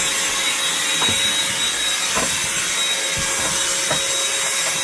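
Black & Decker Dustbuster handheld vacuum, fitted with an extension wand and floor head, running steadily with a steady motor whine. A few light knocks come about 1, 2.3 and 4 seconds in.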